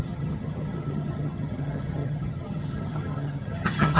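Low murmur of voices over a steady low hum.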